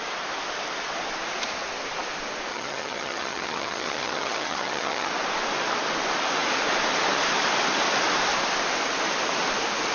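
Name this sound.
creek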